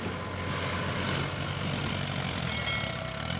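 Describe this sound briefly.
Mahindra tractors' diesel engines running hard under load as one tows the other out of deep mud.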